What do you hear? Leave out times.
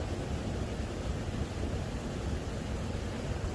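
Small waterfall cascading over rocks: a steady rush of falling water.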